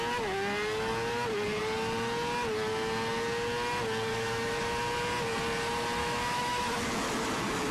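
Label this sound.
motorcycle engine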